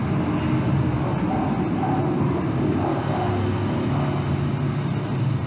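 A steady low rumbling noise, like a motor vehicle or road traffic running close by.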